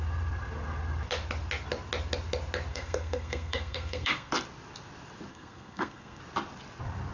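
Wooden spoon stirring a garlic-butter mixture in a ceramic bowl, knocking against the bowl in a quick run of clicks, about five a second, for about three seconds, then two single knocks. A low hum underneath stops partway through.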